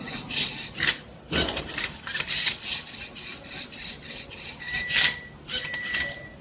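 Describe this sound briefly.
LEGO Rubik's cube solving robot at work: its motors whir in short stop-start moves as it grips, turns and flips the cube, with the plastic layers scraping and rasping.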